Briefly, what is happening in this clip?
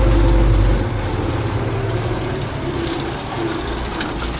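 MTZ-82 tractor's four-cylinder diesel engine running steadily under load while pulling a seedbed combinator, heard from inside the cab.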